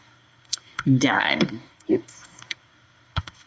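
Keys clicking on a laptop keyboard as a short word is typed: three quick clicks a little before half a second in, and three more near the end.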